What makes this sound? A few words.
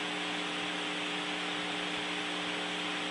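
radio channel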